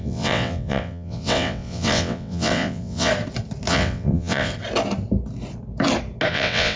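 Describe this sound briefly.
Kitchen knife dicing celery on a wooden cutting board.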